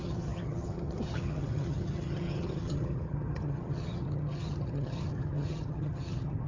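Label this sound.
fly line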